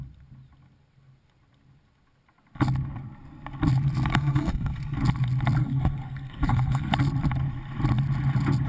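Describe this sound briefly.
Water rushing along a racing shell's hull and wind on the deck-mounted microphone.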